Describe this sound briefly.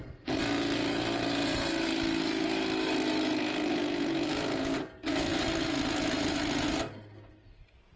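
A power driver spinning a socket to run a nut down onto a mower-deck stud, in three bursts.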